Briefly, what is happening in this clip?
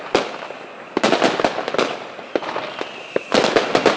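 Fireworks and firecrackers going off, an irregular run of sharp bangs and cracks.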